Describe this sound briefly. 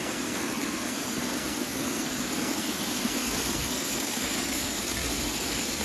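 Garden fountain splashing: jets bubbling up and water spilling over the rim of the stone basin in a steady rush.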